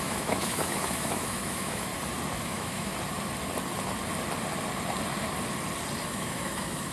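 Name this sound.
caramel cooking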